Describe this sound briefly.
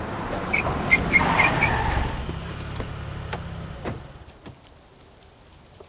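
Car engines running low as the cars pull up.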